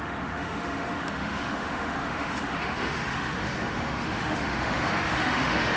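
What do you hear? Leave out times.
Steady low outdoor rumble at a football training ground.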